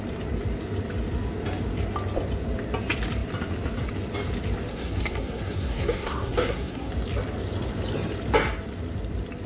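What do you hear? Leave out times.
Steady sizzling and bubbling of food cooking in steel pans on a hob, as fish and prawns are stirred in one pan with a wooden spoon; a few sharp clinks of utensils on the pans.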